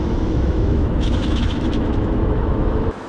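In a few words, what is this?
wind noise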